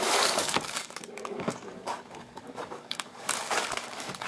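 Sealed plastic bags of LEGO pieces crinkling as they are slid out of their cardboard box, a rustle at first and then scattered crackles and clicks.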